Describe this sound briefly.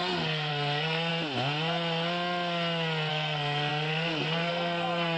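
Two-stroke chainsaw cutting through a tree trunk, the engine pitch rising and sagging as the chain works in the wood.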